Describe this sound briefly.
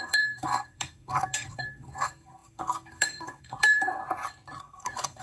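Metal teaspoon clinking and scraping against a ceramic bowl while stirring a dry spice mix, in quick irregular strikes, each with a short ringing tone.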